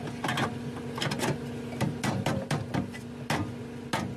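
Replacement shock tower panel being worked by hand into the wheel opening, knocking irregularly against the body metal, a few clunks a second. A steady low hum runs underneath.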